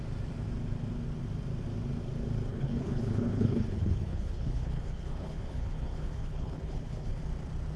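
Motorcycle engine running while riding, heard from the bike itself, a steady low hum whose tone shifts about three and a half seconds in.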